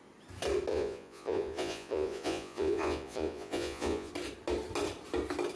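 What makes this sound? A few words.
spoon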